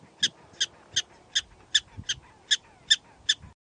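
Prairie dog barking: a run of about ten short, high-pitched calls, roughly three a second, stopping just before the end.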